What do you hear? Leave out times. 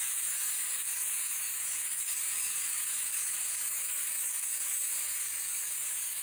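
Marinated pork chops sizzling on an electric indoor grill plate.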